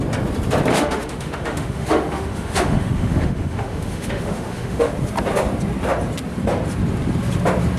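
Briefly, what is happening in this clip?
Background chatter of a crowd walking to board a boat, with footsteps and knocks on the pier and gangway over a steady low rumble.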